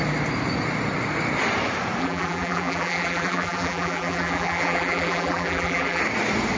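Steady outdoor background noise, with wind on the microphone and soft swells of rushing noise.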